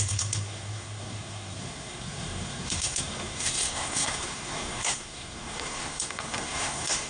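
Torque wrench ratchet clicking in a quick run of about five clicks as the new coolant temperature sensor is tightened to 25 newton-metres. Scattered single clicks and taps from handling the wrench follow.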